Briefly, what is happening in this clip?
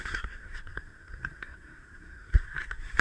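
Handling noise on a body-worn action camera: clothing rubbing and knocking against the camera and its microphone, with scattered clicks.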